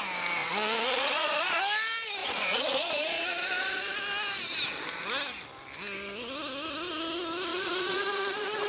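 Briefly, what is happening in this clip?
Kyosho DST nitro RC buggy's small glow-fuel engine running hard and revving up and down as it drives.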